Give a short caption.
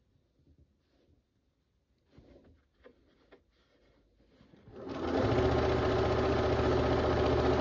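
Bernina sewing machine stitching a narrow hem in cotton fabric.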